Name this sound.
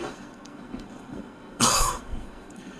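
cough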